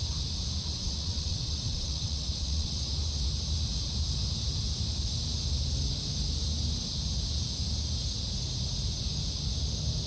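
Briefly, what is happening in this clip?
Outdoor ambience: a steady high-pitched insect chorus over a low rumble.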